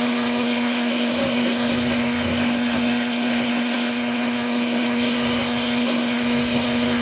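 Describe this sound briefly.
Hot-air rework station blowing steadily onto a laptop logic board to heat a chip for desoldering: an even rush of air with a constant low hum beneath it.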